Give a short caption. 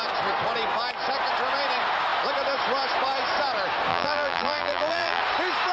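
Hockey arena crowd noise: a steady din of many voices, with individual shouts rising and falling above it and a few sharp knocks.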